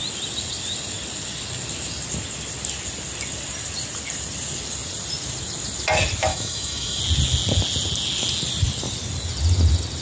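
Steady sizzle and hiss from a miniature cast iron pot of chopped onion on a small wood fire, with a sharp tap about five and a half seconds in and a few small knocks after it.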